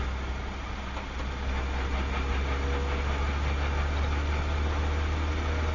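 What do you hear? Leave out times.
Minibus engine drone and road noise heard from inside the cab while driving, with a few sharp knocks.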